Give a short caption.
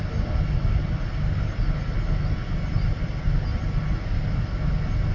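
A 3D printer running a print: a steady low hum with the even whine of the blower fan on the print head, and faint shifting motor tones as the head and bed move.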